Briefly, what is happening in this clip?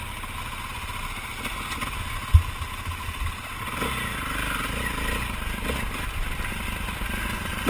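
Dirt bike riding over a rough gravel trail, heard from the rider's helmet camera.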